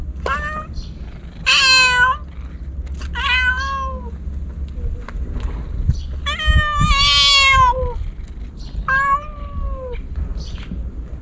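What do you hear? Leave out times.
A cat meowing repeatedly, about seven meows.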